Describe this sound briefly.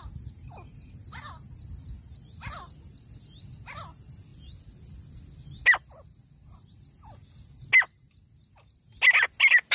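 Male grey francolin calling: a few single sharp notes.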